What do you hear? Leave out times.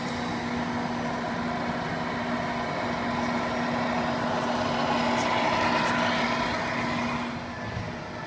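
Radio-controlled Scania R470 model truck driving, with a steady engine-like hum. It grows louder as the truck passes close by.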